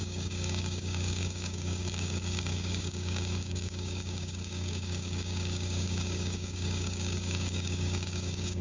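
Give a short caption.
Self-shielded flux-core arc welding with Lincoln Innershield NR-305 5/64" wire at about 28 volts: a steady crackling, sizzling arc, over a constant low engine hum from the diesel engine-drive welder.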